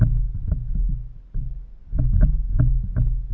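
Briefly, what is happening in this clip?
Steady low rumble of wind and water buffeting the camera on a plastic fishing kayak, with frequent sharp knocks and taps against the hull as the angler handles gear and the landed fish.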